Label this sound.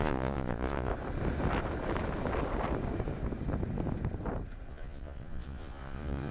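wind noise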